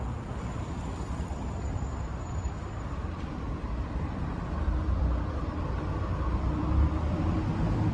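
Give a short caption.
Street traffic.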